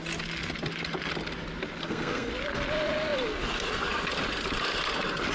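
Mountain bike riding over a dirt trail: steady tyre-on-dirt and bike rattle noise with scattered clicks. About halfway through, a brief faint tone rises and then falls.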